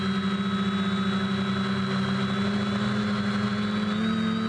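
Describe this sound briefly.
SK450 dead-cat quadcopter in flight, its brushless motors and propellers giving a steady hum with a high whine, heard close up from the onboard camera.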